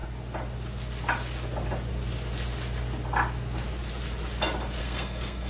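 Plastic bag of carrots crinkling as carrot pieces are shaken out and drop onto a ceramic plate: a handful of short, separate taps and rustles over a steady low hum.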